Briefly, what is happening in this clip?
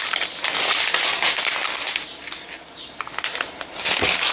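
Thin plastic bags of diamond-painting drills being handled and crinkling.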